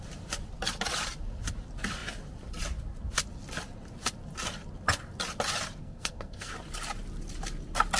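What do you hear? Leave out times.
Steady, irregular scraping and clicking from hands working with tools or materials.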